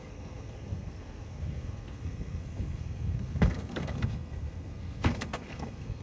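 Latch of a classic Mini's door clicking as the handle is worked, then the door opening with a few sharp clicks and knocks about two seconds later. A steady low rumble runs underneath.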